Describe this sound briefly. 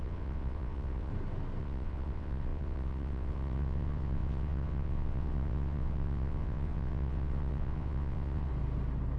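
Diesel engine of a 2002 Mitsubishi Fuso Aerostar KL-MP35JM city bus, heard from on board: engine note falling in pitch as the bus slows.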